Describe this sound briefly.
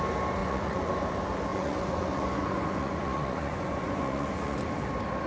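Steady drone of a road vehicle heard from on board while it drives.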